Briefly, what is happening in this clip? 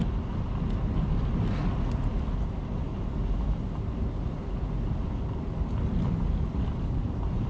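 Car driving along: a steady low rumble of engine and tyres on the road, with wind buffeting the microphone, swelling slightly now and then.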